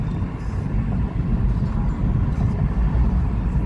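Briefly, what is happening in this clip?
Wind buffeting through an open car window, mixed with tyre and road noise from the car driving at speed.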